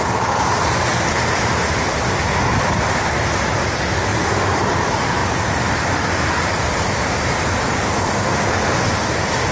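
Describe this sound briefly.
Steady multi-lane highway traffic: a continuous wash of tyre and engine noise, swelling a little each time a car passes close by.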